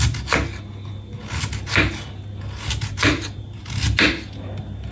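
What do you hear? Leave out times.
Kitchen knife slicing raw potato into rounds.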